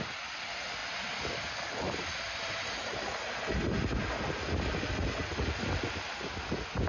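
Wind buffeting the microphone in irregular low rumbles, heaviest in the second half, over a steady hiss of rain and city street traffic.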